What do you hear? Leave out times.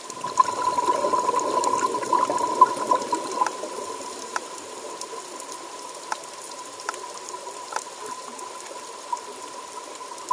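Scuba regulator exhaust bubbles from the filming diver, heard underwater.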